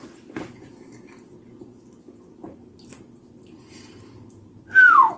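Soft chewing and a few faint clicks of a fork in a cup of mac and cheese, over a low steady hum. About five seconds in, one short, loud whistle-like tone slides down in pitch.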